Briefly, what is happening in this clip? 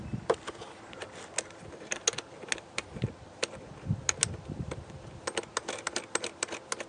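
Irregular clicks and plastic rattles of a high-pressure hose fitting being pushed and twisted into the outlet of a plastic electric pressure washer, with low handling bumps.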